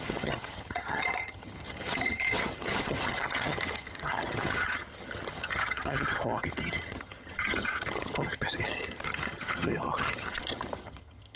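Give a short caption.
Handling noises on the ice: scattered clicks, knocks and crunches from clothing and fishing gear being moved about, with low indistinct talk in places.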